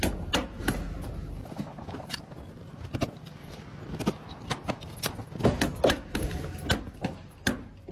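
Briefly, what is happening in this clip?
Hammer tacker being swung to drive staples through roofing membrane into timber, a series of sharp snapping strikes in quick runs.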